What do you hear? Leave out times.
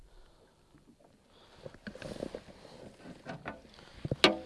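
Handling noises on a plastic fishing kayak: scattered knocks, bumps and rustles as a small bass is laid on a plastic measuring board.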